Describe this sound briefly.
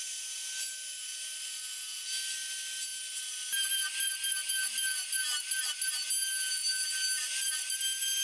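A Makita trim router runs with a steady, high-pitched whine as it routs out the background of a basswood disc.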